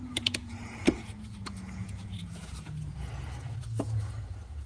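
A few light clicks and knocks of metal parts and hand tools as the new lift pump's mounting bolts are fitted. Three come close together about half a second in, a sharper one about a second in, and another near four seconds, over a faint steady low hum.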